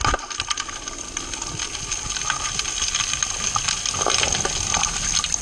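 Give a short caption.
Underwater sound.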